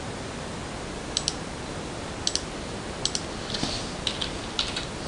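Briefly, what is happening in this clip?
Scattered sharp clicks of a computer mouse and keyboard, many in quick pairs, over faint steady room hiss.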